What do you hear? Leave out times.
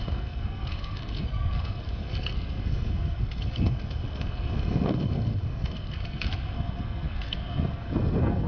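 Wind rushing over a chest-mounted GoPro's microphone as a bicycle rolls along a paved road: a steady low rumble, with scattered faint high ticks in short clusters.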